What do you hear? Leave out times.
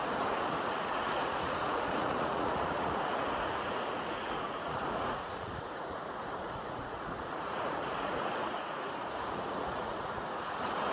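Small Gulf of Mexico waves breaking and washing up over the sand at the water's edge.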